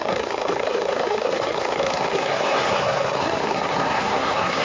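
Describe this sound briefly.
Air ambulance helicopter's turbine engine and rotor running steadily on the ground.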